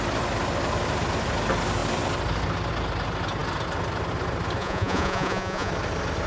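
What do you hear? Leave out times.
Scania truck's diesel engine running steadily as a low drone with a few held tones above it, driving the hydraulics of its Hiab 220 C loader crane while the boom is moved.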